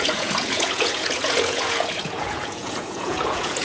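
Water from a bathtub tap pouring into a bath covered in bubble foam, with small splashes as a toddler's hand plays in the stream.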